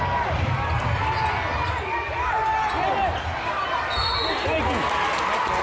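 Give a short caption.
Basketball bouncing on a hardwood gym floor during play, amid spectators' voices.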